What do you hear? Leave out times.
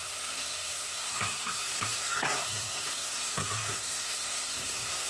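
Chopped chicken meat and giblets sizzling as they stir-fry in a stainless steel pot, a steady hiss.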